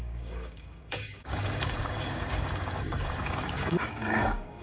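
Thick curry sauce being stirred and scooped in a nonstick frying pan: wet, sloshing sounds with a few sharp clicks.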